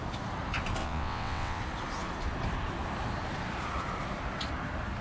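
Steady road traffic rumble, with a couple of brief sharp clicks.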